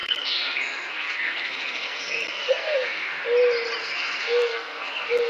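Countryside bird ambience: many small birds chirping and whistling, with four low, evenly spaced hoots starting about halfway through. The first hoot rises and falls.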